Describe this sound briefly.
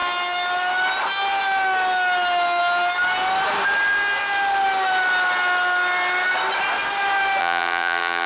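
Electric router with a round-over bit cutting the edges of wooden chair slats.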